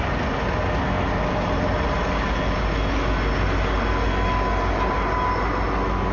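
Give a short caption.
Diesel locomotives of a slow freight train passing.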